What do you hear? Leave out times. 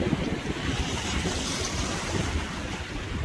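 Wind buffeting the microphone, an uneven low rumble, over a steady rush of wind and waves.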